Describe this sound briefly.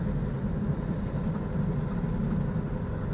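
Steady low drone of a semi truck's engine and road noise heard inside the cab while cruising at highway speed.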